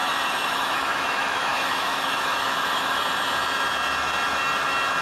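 Handheld electric heat gun running steadily, blowing hot air onto vinyl foil being applied over chrome window trim. The fan and airflow make an even hiss with a faint steady hum.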